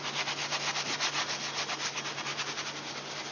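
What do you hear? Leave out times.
Soft detailing brush scrubbing foamy cleaner into a leather car door panel and armrest, a rapid run of even back-and-forth scratchy strokes, with a low steady hum underneath.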